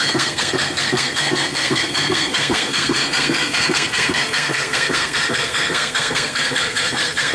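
Antique steam mill engine, about 1890, running on steam with a rapid, even beat and a steady hiss of escaping steam.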